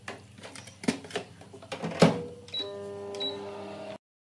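Homage microwave oven: a few clicks and knocks, then two short high beeps from its keypad, and it starts running with a steady hum. The sound cuts off suddenly near the end.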